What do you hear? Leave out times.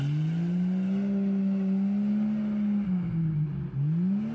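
1995 Jeep Cherokee XJ's 4.0-litre straight-six engine revving hard under load in deep mud, the revs climbing and falling back several times.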